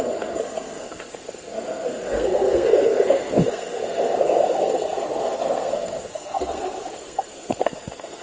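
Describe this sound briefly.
Muffled water noise picked up underwater: gurgling and sloshing in irregular swells, with scattered small clicks and knocks.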